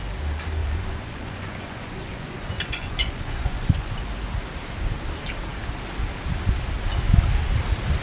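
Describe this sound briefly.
Metal spoons clinking and scraping against plates as people eat, in scattered short clicks over a steady low background noise.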